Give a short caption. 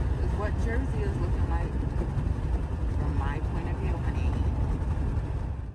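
Road noise inside a moving car's cabin at highway speed.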